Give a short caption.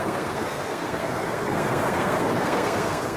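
Small waves washing in on the lagoon shore.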